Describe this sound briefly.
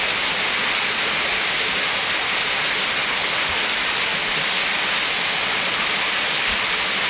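A small mountain waterfall falls down a rock face and splashes into a rock pool. It makes a steady, hissing rush of water that starts and stops abruptly.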